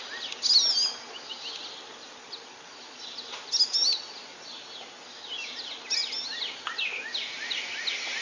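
American goldfinch twittering: short bursts of high, warbling chirps about a second in, around four seconds, and again between six and seven seconds, over a steady background hiss.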